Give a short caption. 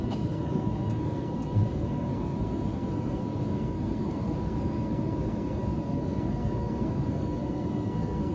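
Cabin noise inside an Airbus A320neo climbing out after takeoff.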